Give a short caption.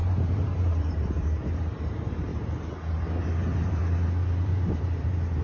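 Side-by-side off-road vehicle's engine running steadily while driving, heard from on board.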